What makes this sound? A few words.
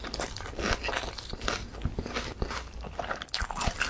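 chewing food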